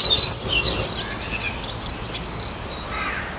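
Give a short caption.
Garden birds calling and chirping in short scattered bursts, including quick chattering runs, over faint outdoor background noise.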